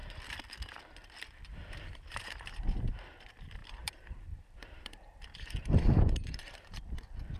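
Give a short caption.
Wind buffeting the microphone in uneven gusts, with scattered sharp clinks of metal climbing gear (carabiners, belay device and anchor chain) as rope is handled at the anchor.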